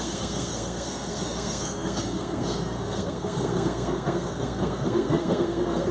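Running noise of a CPTM Line 11-Coral electric commuter train heard inside the car: a steady rumble of wheels on rails, with more frequent clicks and knocks from about three and a half seconds in.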